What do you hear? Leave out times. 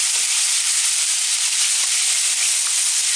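Minced garlic sizzling steadily in hot oil in a nonstick frying pan, with a spatula now and then knocking and scraping against the pan as it is stirred.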